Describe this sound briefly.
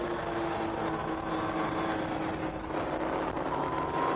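Sport motorcycle engine at racing speed, heard from the bike itself. Its pitch climbs under throttle and drops back again and again through shifts and braking into corners, over a steady rush of wind.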